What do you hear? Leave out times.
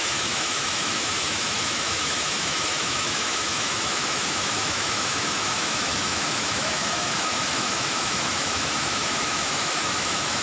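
Waterfall spilling down a rock face into a pool: a steady, unbroken rush of falling water.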